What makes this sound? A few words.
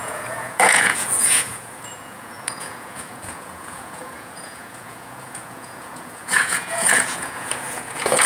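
plastic cup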